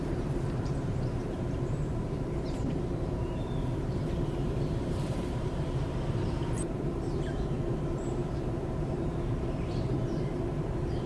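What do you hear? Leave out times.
A steady low mechanical hum with a few fixed tones in it, and faint short high chirps scattered throughout.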